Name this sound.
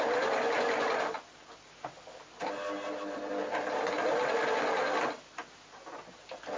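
sewing machine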